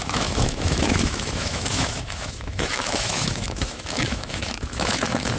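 Plastic outer jacket of a flexible air duct crinkling and crackling as it is handled and pushed at close range. The crinkling stops abruptly near the end.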